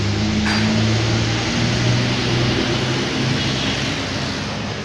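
Homemade cement mixer driven through a car's rear axle differential, running empty: a loud, steady mechanical drone with a low hum.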